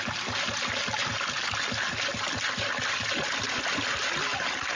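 Water pouring and splashing in a steady, dense stream, cutting off suddenly near the end.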